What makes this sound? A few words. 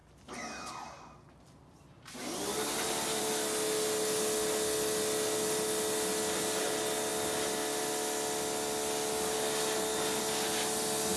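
pressure washer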